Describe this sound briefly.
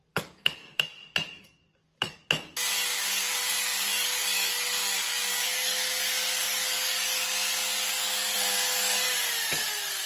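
A few sharp knocks from chisel work on wood.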